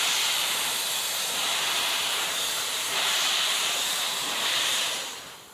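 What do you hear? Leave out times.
Steam hissing from a standing GWR prairie tank steam locomotive.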